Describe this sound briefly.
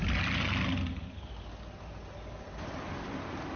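Performance-car engines heard up close in a string of short clips. First a Brabus 850 6.0 biturbo V8 runs at low revs.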